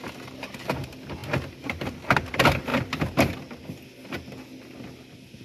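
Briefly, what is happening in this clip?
Plastic dashboard trim and wiring handled by hand under a car's dashboard.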